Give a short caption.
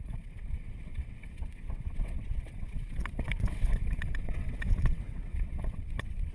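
Mountain bike ridden over a rough dirt trail: a steady low rumble of tyres and wind on the microphone, with the bike clattering and knocking over bumps and roots.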